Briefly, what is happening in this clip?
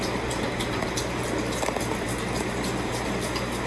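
A puppy eating raw minced meat from a steel bowl: wet smacking and licking with many small quick clicks, over a steady low hum.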